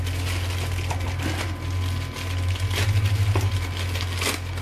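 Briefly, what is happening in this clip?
Clear plastic bags crinkling and plastic model-kit sprues clicking against each other as the parts are handled.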